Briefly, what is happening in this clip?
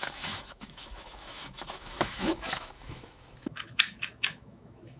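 Rustling and scraping as a cloth tool pouch is pulled from among stacked plastic tool cases.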